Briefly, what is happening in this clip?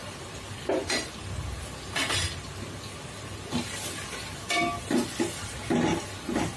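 Sliced onions frying in a metal pot with salt added to soften them, a steady low sizzle under them.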